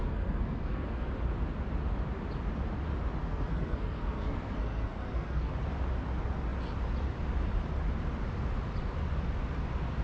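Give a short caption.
Steady city street ambience: a continuous low traffic rumble.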